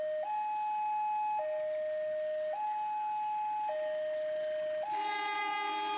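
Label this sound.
crossing alarm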